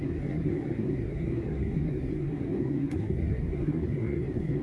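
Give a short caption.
Cabin noise of a Boeing 737 MAX 9 taxiing, heard from inside the cabin: its CFM LEAP-1B engines at low taxi power as a steady rumble with a low hum. A few faint clicks come through now and then.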